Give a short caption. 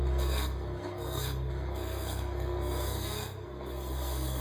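Bowl gouge cutting a spinning segmented aspen workpiece on a wood lathe: a rough scraping, shaving sound that swells with each pass of the tool, over the lathe's steady low hum.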